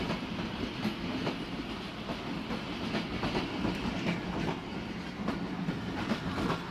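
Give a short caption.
Pakistan Railways passenger coaches passing close by on the adjacent track.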